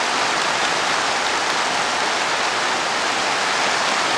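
A large seated audience applauding: dense, steady clapping with no single claps standing out.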